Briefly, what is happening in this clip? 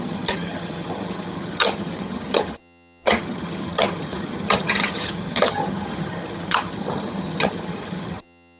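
Hands working sticky clear slime mixed with eyeshadow, making wet pops and clicks.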